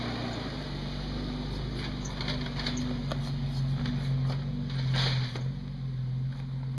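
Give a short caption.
Toyota FJ Cruiser's 4.0-litre V6 running at low crawling speed, a steady low engine note that grows louder as the truck comes close and passes. Tyres crunch and click over gravel and dirt, loudest late on.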